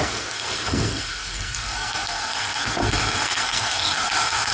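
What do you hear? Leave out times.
Minced meat and potato filling sizzling in a frying pan.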